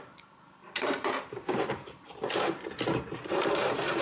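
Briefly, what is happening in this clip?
An electric shower's plastic casing and internal parts being handled and unscrewed with a screwdriver: irregular clicks, rattles and knocks of plastic and metal parts, in busy stretches with short pauses between.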